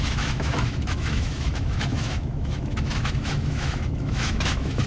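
Steady low road and engine rumble inside a minivan's cargo area at highway speed, with repeated short rustles from goats shifting about on a plastic tarp and hay.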